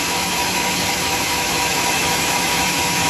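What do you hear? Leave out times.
Vertical band sawmill blade running and ripping through teak wood, a steady cutting noise with a faint steady whine.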